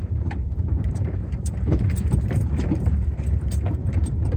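Car heard from inside the cabin, driving slowly down a rough, rocky dirt trail: a steady low engine and tyre rumble, with frequent short knocks and rattles as the car jolts over the rocks.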